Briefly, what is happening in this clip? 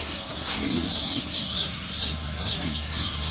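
Chickens clucking and small birds chirping in a rural yard.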